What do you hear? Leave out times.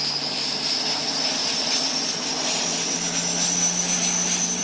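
Gas turbine engines of an offshore race boat starting up.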